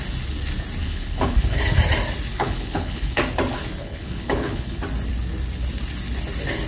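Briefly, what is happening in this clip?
Sliced onions frying in ghee in a small metal pan, sizzling steadily while they brown, with a metal spoon scraping and clinking against the pan at irregular moments as they are stirred.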